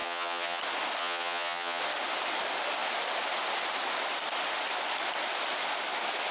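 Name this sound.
river rapids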